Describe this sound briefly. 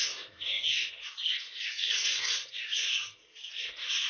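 A flock of budgerigars chattering and squawking without a break, with wing flaps as birds fly between perches.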